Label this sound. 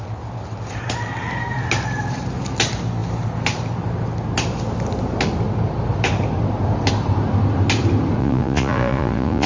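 chopping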